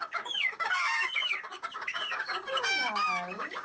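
A mixed flock of chickens, young Jersey Giants among them, clucking and calling over one another, with many short high calls that fall in pitch. About three seconds in comes one long, low call that drops in pitch and then holds.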